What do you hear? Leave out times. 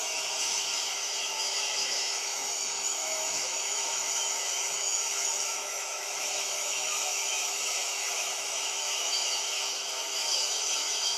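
Oxy-fuel cutting torch on a CNC gantry cutting machine, hissing steadily as it burns through thick steel plate, with a faint steady hum underneath.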